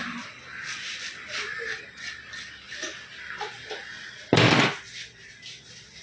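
Knife scraping the scales off a large fish on a wet wooden board, in quick repeated strokes, about three or four a second. A loud thump about four seconds in.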